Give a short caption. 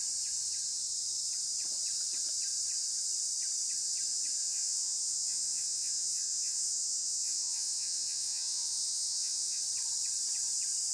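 Steady high-pitched drone of insects.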